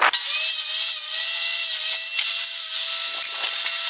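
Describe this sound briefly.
A cordless drill drives screws into plywood in a string of short bursts.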